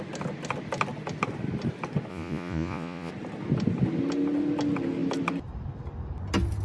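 Daytona hydraulic floor jack being pumped to lift the front of a car: a run of uneven mechanical clicks and knocks. After a sudden change in the background sound, there is one sharper metal knock.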